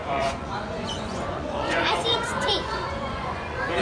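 Background chatter of visitors, children's voices among them, talking and calling out in a busy indoor public space.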